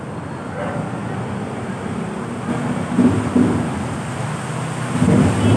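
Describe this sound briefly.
Low background rumble of passing traffic that swells and fades several times.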